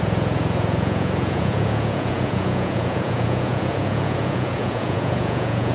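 Stream water rushing steadily, a loud even hiss over a low rumble.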